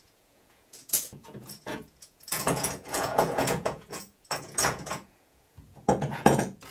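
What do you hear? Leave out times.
Steel bar clamps being loosened and taken off a glue-up, their metal bars and jaws rattling and knocking as they are handled and set down.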